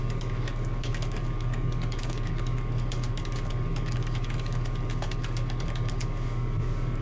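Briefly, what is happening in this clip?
Typing on a computer keyboard: irregular runs of key clicks over a steady low hum.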